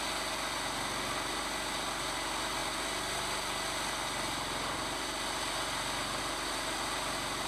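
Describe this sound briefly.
Engine of a chainsaw mill running steadily.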